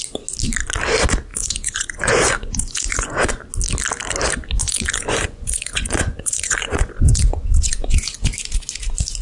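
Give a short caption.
Wet ASMR mouth sounds made right at a Blue Yeti condenser microphone: a dense run of sharp tongue and lip clicks and smacks, with a few longer, softer breathy stretches.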